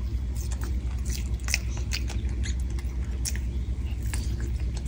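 Spider monkey chewing a soft pumpkin ball, with faint, irregular wet clicks and smacks of the mouth over a low steady hum.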